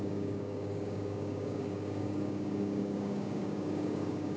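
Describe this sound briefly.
Grumman G-21A Goose amphibian's twin engines and propellers running at takeoff power during a water takeoff and climb-out, heard from inside the cabin: a loud, steady drone with a slowly wavering tone.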